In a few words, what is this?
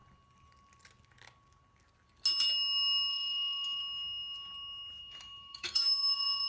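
service bell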